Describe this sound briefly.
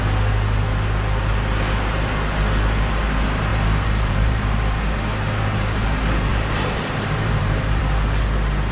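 Steady low mechanical rumble with a constant hum, over an even background noise, with a few faint ticks.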